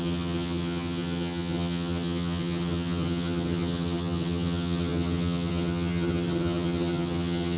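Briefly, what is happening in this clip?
Motorcycle and scooter engines idling and creeping along in packed traffic: a steady engine drone that holds even throughout.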